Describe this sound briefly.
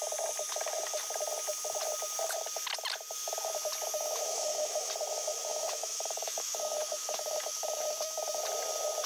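Electric heat gun blowing steadily while heating a freshly applied plastic-gas-tank patch.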